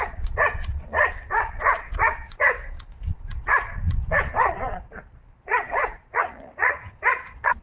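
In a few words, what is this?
dog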